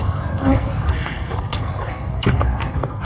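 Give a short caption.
A steady chorus of crickets and other insects.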